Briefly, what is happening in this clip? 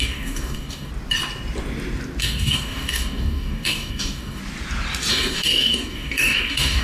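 A metal fork repeatedly clinking and scraping against a ceramic plate while eating, in short irregular taps.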